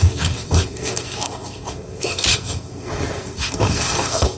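A metal spoon scraping and clinking in a stainless-steel bowl of samosa filling as the bowl is handled, with a handful of sharp knocks; the loudest comes about two and a half seconds in.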